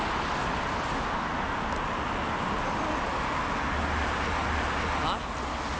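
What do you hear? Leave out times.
City street traffic noise, a steady rush of passing cars.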